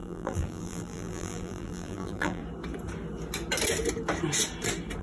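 Wooden spoon stirring melted butter and garlic in a stainless steel pan, with scattered clicks and knocks of kitchen utensils and jars, the sharpest ones coming close together from about three and a half seconds in. A steady low hum runs underneath.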